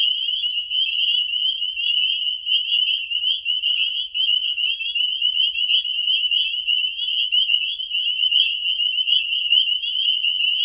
Tumbling Cir, Oakwood, GA, USA - Frogs on a spring evening at Tumbling Creek Woods
Behind the University of North Georgia, a small wetland becomes the venue for a chorus of frogs. I went out there hoping to photograph a heron feeding in a pool, but I came back with this number instead. Recored with Zoom H6 and shotgun mic.